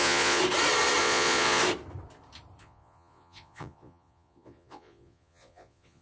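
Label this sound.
drill press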